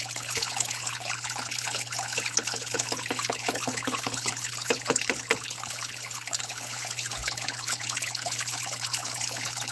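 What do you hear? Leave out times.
Water trickling and sloshing in a plastic gold pan as a scoop of sluice tailings is panned, over a steady low hum.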